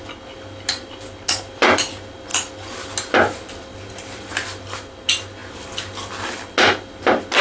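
Eating sounds: irregular short smacks and clicks of chewing, with Arabic flatbread (khubz) being handled and torn by hand. The loudest smacks come near the end.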